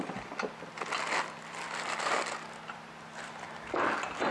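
Plastic packaging crinkling and rustling as parts are lifted out of a cardboard box, with a sharp knock about four seconds in as a bagged part is set down on the table.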